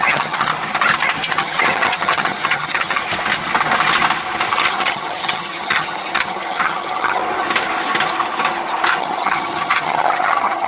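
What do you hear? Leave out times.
Train ride sound sped up fourfold: a dense, high-pitched rattle with rapid, irregular clicks of wheels running over rail joints and switches.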